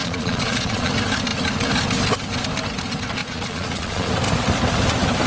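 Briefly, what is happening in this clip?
Several vintage stationary engines running at once, a busy overlap of chugging and rapid ticking.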